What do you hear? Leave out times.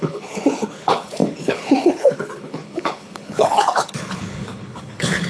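Boys laughing in short breathy outbursts and cough-like gasps.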